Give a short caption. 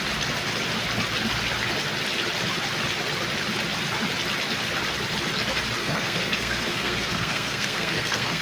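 Water spilling from a stone wall fountain into a shallow pebble-lined pool: a steady, even splashing.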